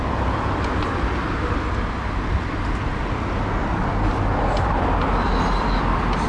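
City street traffic noise heard from a moving bicycle: a steady rumble of cars, with a few light ticks and a brief faint high tone a little after four and a half seconds in.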